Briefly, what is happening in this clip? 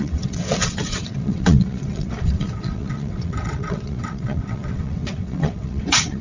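Low steady hum of a tanker's engine and hull vibration, with scattered light clicks and rattles.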